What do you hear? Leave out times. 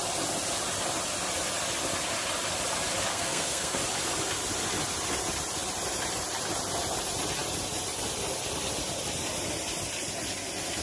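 A tractor and the corn thresher it drives, running steadily and loud: an even mechanical clatter and rush over the engine's steady hum.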